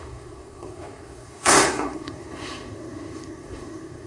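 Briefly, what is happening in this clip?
Clanks of a metal wok lid being handled.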